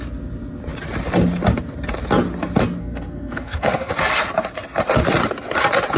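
Kitchen clatter: irregular sharp knocks and clicks of cookware being handled on a stovetop, starting about half a second in.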